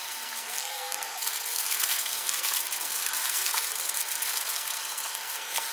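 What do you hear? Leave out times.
Sheet of aluminium foil crinkling and crackling as it is handled and folded, with many small clicks, over a faint steady tone.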